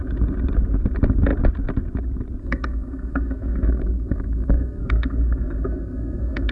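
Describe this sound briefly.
Wind rushing over the microphone of a fast-moving camera, with a rolling rumble and scattered knocks and rattles from the mount as it travels along a path.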